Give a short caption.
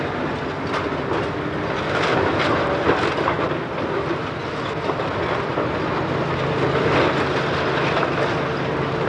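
A hydraulic excavator demolishing a brick and timber building: the engine running under load under repeated crashes of falling masonry and splintering wood, with a thin whine coming and going.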